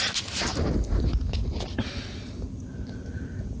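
Scuffling and shifting on gravel with handling noise on the handheld microphone: soft low thumps about a second in and a scatter of small clicks.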